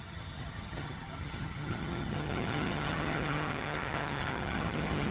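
Two coupled Class 153 diesel railcars approaching and passing close by, their diesel engines and wheels on the rails growing steadily louder until the train is running past at full loudness about two and a half seconds in.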